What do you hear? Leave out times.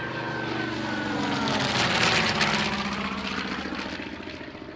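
WWII US Navy warbird's radial piston engine and propeller in a fast low flyby.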